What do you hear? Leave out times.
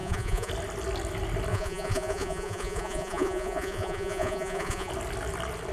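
Shallow river babbling over a stony bed: a steady, unbroken rush of running water.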